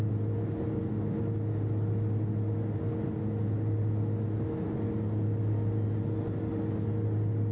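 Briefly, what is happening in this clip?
Cabin noise of a turboprop airliner in flight: a steady drone of engine and propeller, made of several low tones.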